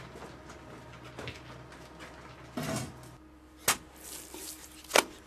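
A steel trowel scraping and knocking against a metal wheelbarrow as lime mortar is scooped out, with two sharp clanks in the second half.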